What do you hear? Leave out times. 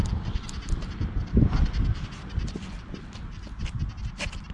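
Wind buffeting the microphone in irregular gusts of low rumble, with scattered light clicks and rustles.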